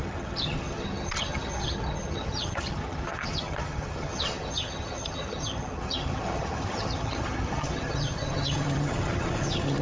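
Small birds chirping over and over in short downward-sweeping notes, with a few sharp clicks. A low hum grows louder near the end.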